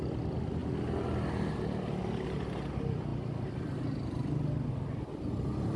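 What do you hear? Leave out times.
Riding a Honda automatic scooter in slow street traffic.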